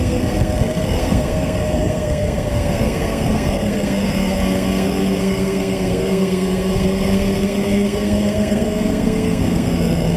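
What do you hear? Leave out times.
Sport motorcycle engine running hard on a racetrack, heard from a camera on the fairing, its pitch sliding slowly down and back up as the rider works the throttle through the corners, under a constant rush of wind.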